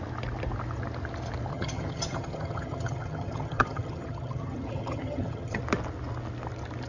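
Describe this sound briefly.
Pot of balbacua (beef stew) bubbling on the stove over a steady low hum.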